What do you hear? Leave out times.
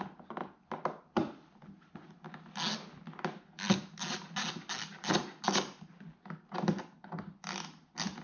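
A hand ratchet clicking in irregular runs of quick strokes, with light knocks, as the screws holding the front splitter's fender piece are snugged up.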